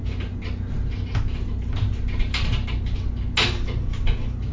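Blinds being closed by hand: scattered light clicks and rattles, with a sharper clack about three and a half seconds in and another just before the end.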